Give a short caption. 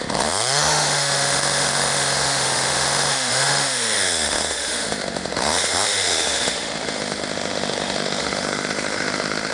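McCulloch Mac 120 two-stroke chainsaw running, idling between repeated quick revs of the throttle.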